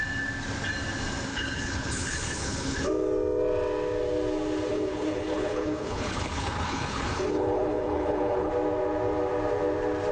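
Amtrak GE Genesis P42DC diesel locomotive sounding its multi-chime horn twice, one long blast about two and a half seconds in and another starting near the end, over the rumble of the moving train.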